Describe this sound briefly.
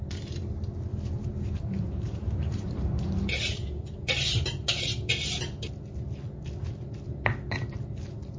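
Stone pestle grinding and mashing sambal in a stone mortar (Indonesian cobek and ulekan): a steady low scraping rumble with small knocks.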